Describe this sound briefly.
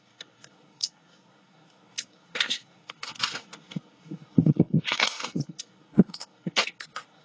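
Crunchy chewing of Pringles Bites potato chips close to the microphone: irregular sharp crackles, with a few longer crinkling rustles of the foil snack bag.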